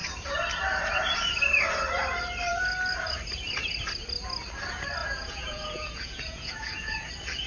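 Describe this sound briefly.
A rooster crowing.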